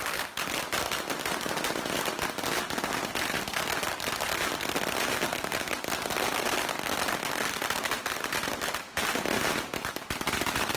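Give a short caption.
A long string of firecrackers going off in a loud, continuous rapid crackle of pops.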